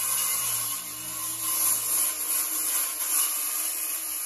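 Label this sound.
circular saw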